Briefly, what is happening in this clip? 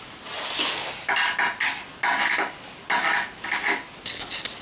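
A hand screwdriver working screws into a flat-pack desk panel, with loose metal screws and fittings clinking. It comes as a string of short clicks and knocks.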